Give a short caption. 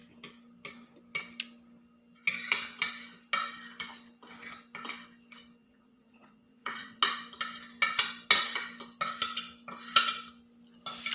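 Metal cutlery clinking and scraping on ceramic plates, in two busy runs of quick clinks, over a faint steady hum.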